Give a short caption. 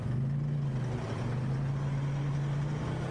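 Several car engines running at low revs in slow-moving traffic. There is a steady low hum whose pitch shifts every so often as different vehicles pass close by.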